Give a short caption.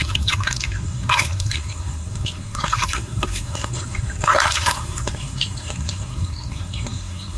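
Water splashing, trickling and dripping as hands scoop and pour river water over a baby monkey being bathed.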